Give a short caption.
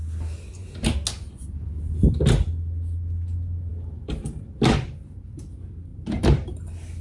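Kitchen cabinet doors being opened and shut, a run of about seven sharp knocks and clacks.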